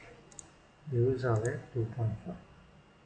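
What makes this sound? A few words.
computer mouse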